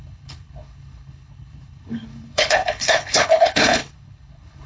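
Kitchen utensils clattering against a cooking pot and containers: a quick run of about six knocks and clicks lasting just over a second, starting about two and a half seconds in.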